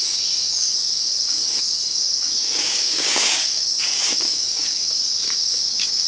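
Steady high-pitched chirring of insects, unbroken throughout, with a brief rustling swell about three seconds in.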